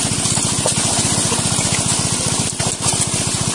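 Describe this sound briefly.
A small engine running steadily with an even, rapid beat, over water splashing as fish thrash in a packed seine net.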